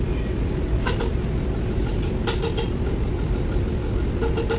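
Three short clusters of metallic clicks, about every second and a half, from a hand wrench being worked on the valve adjusters of a Komatsu SAA12V140 diesel engine. A steady low rumble runs under them.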